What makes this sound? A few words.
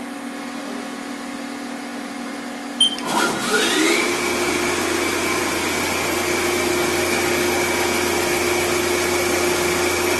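lathe spindle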